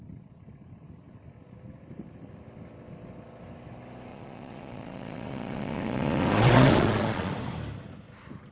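Toyota pickup truck driving up and passing right by, its engine note growing steadily louder to a sharp peak about seven seconds in, then falling away quickly as it goes past.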